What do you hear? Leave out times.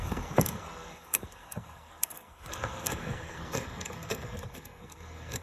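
Irregular clicks, taps and small metallic rattles of hand tools and parts being worked, fastening the amplifier's ground wire to a car body bolt.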